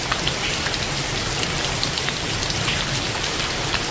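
Steady rain falling, a soft, even hiss with scattered faint drop ticks, playing as a background track.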